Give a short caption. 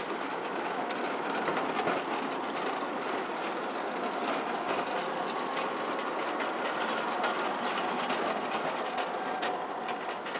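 Tram passing close by on grass-laid track: the rumble of wheels on rail grows.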